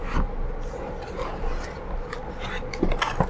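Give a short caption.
Cardboard product box rubbing and scraping as it is handled and slid open by hand, with a few light taps.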